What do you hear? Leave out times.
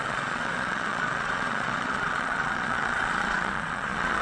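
Go-kart's small petrol engine running at speed, heard onboard, its pitch easing and rising again through the corners over a steady hiss.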